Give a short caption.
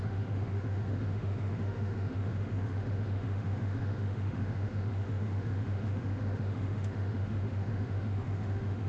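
Washing machine running, heard from a GoPro inside the drum: a steady, loud low hum and rumble that does not let up.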